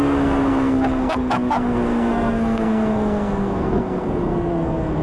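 Superbike engine running steadily under way, its pitch sliding slowly down as the revs ease off, over heavy wind rush on the rider's microphone.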